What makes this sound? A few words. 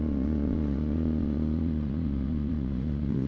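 motorcycle exhaust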